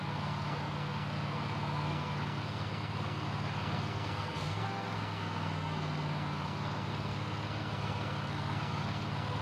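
Cub Cadet riding mower's 25 hp Kohler V-twin engine running steadily, with a brief wobble in its note about four and a half seconds in. It is being run after an oil and filter change so the new oil can be checked.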